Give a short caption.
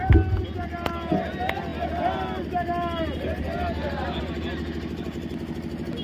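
A crowd of people talking and calling out together over a steady low hum.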